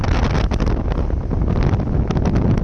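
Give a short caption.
Wind buffeting the microphone over the steady low rumble of a moving vehicle.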